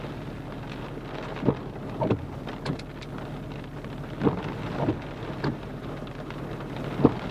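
Large raindrops striking a vehicle's windshield and roof from inside the cab, irregular sharp taps over a steady rain hiss and the low hum of the vehicle.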